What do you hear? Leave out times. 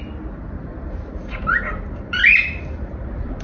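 A cockatiel calling over and over.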